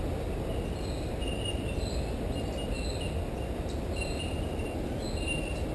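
Creekside bush ambience: short high chirping calls repeat irregularly about every half second, at a couple of different pitches, over a low steady background noise.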